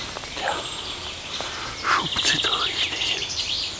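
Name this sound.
bird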